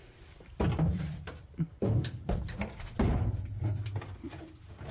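Several dull thumps and knocks, the loudest about three seconds in, from climbing into a car and releasing the rear hatch latch by hand because the latch release does not work.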